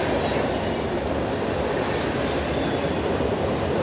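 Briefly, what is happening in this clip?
Freight train of covered hopper cars rolling past at close range: steady rumble and clatter of steel wheels on the rails. A couple of brief, faint wheel squeals.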